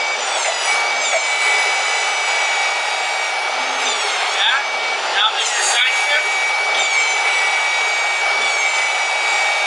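Toyota 8FGCU25 propane forklift running while its mast hydraulics are worked: a steady engine note under a high hydraulic whine that cuts out briefly twice and rises and falls in pitch as the levers are moved, with a few short knocks around the middle.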